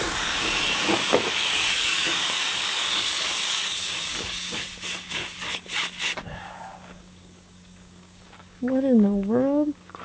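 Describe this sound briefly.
Air hissing out of a punctured trailer tire through the nail hole.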